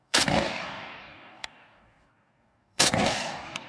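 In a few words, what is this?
rifle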